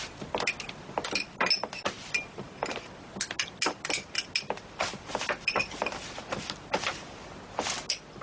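Crockery and cutlery clinking on a table, a quick irregular run of light clicks and clinks as dishes are handled.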